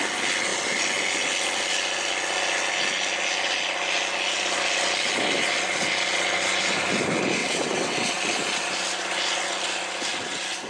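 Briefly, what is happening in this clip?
Cat Challenger MT765C tracked tractor's diesel engine running steadily under load as it pulls a cultivator, a constant drone at even revs with a few short louder rushes of noise over it.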